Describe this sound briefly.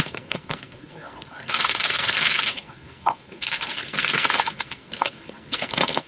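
Bursts of rustling handling noise.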